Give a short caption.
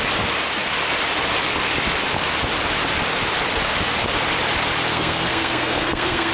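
Jeep Cherokee wading through deep floodwater: a loud, steady rush and splash of water thrown up by the front of the vehicle, with the engine running underneath.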